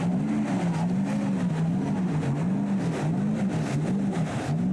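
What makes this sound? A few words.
truck engine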